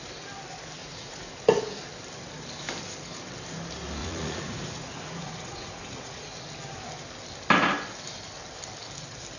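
Thinly sliced potatoes sizzling as they fry in oil in a pan, as tomato puree is poured in and stirred with a slotted spatula. Two sharp knocks stand out, about six seconds apart.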